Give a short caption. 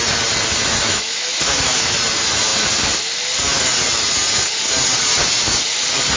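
Angle grinder grinding down the welds on steel box section, blending and rounding the welded edges.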